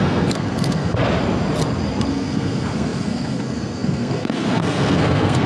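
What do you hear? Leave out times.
Aerial firework shells bursting: about four sharp bangs.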